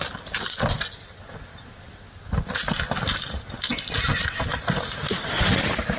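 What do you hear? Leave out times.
Shopping bag rustling and crinkling as a kitten scrambles around inside it.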